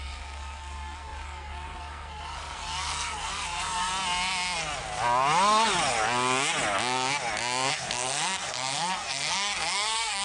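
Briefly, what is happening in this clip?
Small 27cc two-stroke gas engine of an RC monster truck, running through a tuned pipe, revving up and down over and over as it drives through deep snow.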